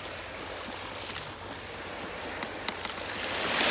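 Sea washing against the rocks of a harbour wall, with a wave surging up in a swelling hiss near the end.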